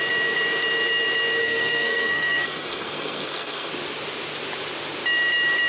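Level-crossing style warning bells of a Dutch bascule bridge ringing with quick repeated strikes while the road barriers lower. They stop about two and a half seconds in and start ringing again near the end.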